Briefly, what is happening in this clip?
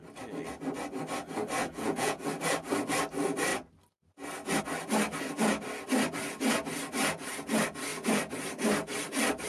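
A fine-toothed dovetail backsaw (18 points per inch) cutting birch with quick, even back-and-forth strokes along a dovetail tail. The sawing comes in three runs.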